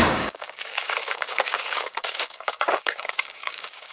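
Cardboard box and foam packing being handled: light, irregular crinkles and small clicks.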